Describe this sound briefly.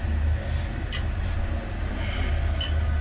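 Scattered sharp metallic clicks and taps of hand tools on the bolts at the engine's flywheel and drive plate.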